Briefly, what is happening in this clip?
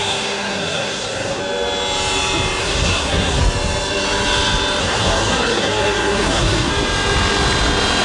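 Large electric-powered scale model Eurocopter EC 120 helicopter in flight: the steady whine of its electric drive with the rotor's whir, its pitch sliding up and down as it moves past.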